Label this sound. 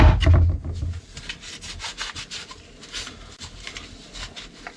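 spray can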